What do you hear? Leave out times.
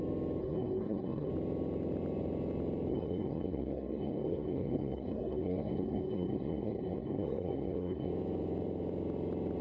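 Hughes 269 helicopter's piston engine and rotors running steadily, heard from the cockpit.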